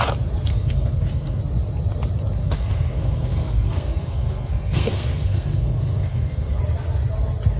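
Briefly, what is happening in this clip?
Steady insect chorus: two unbroken high-pitched tones that hold level throughout, over a low rumble, with a few faint rustles and ticks.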